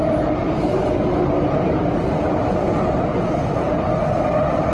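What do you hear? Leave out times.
Bombardier Movia C951 metro train running between stations, heard inside the passenger car: a steady rumble of wheels and running gear.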